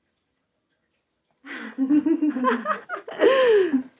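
About a second and a half of silence, then a woman laughing and vocalising, ending in a long sound that falls in pitch.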